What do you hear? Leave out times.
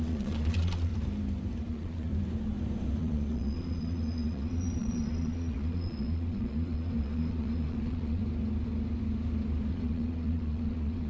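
A Scania N230UD OmniCity bus under way, heard from inside the saloon: its Scania DC9 five-cylinder diesel and ZF Ecomat automatic gearbox drone over a deep road rumble.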